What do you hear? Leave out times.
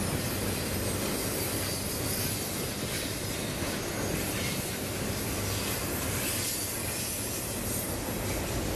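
Freight train rolling by.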